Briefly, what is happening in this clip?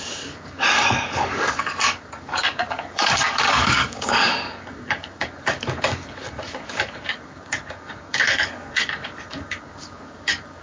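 Small screwdriver undoing screws in a plastic toy's casing: scattered light clicks and taps of the metal tip against the screws and the plastic, with the toy being handled.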